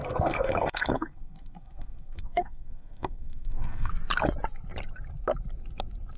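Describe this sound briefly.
Underwater sound during a spearfishing dive.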